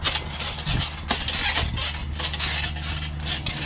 The Trampolin. Brandenburg, Kloster Lehnin
The trampolin, the pheromone slingshot.
Kloster Lehnin, Germany, 20 June 2010